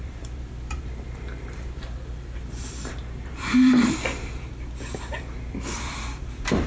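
A child eating at a table: faint fork clicks on a plate, a short vocal sound about three and a half seconds in, and two sharp breathy huffs, as from a mouth burned on piping-hot pasta.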